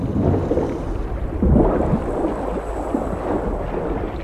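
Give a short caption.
Underwater ambience with a low rushing rumble of water and bubbling.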